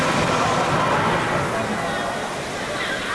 Soundscape Atelier Egon Schiele Art Centrum (3)
Český Krumlov, Czech Republic, 30 August 2012